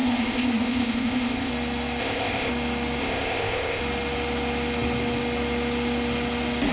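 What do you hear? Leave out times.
Diesel engine of a Peterbilt 348 rear-loader garbage truck running steadily at raised revs while the Heil hydraulic packer cycles, with a few metal clunks from the hopper.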